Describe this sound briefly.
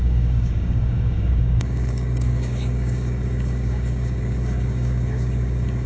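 Boat engine running underway, a steady low rumble.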